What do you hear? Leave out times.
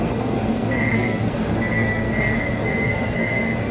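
Metro train standing at the platform with a steady low hum.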